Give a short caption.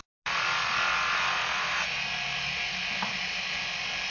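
Bench polishing motor running, its foam buffing wheel rubbing against a plastic headlight lens to polish out the haze.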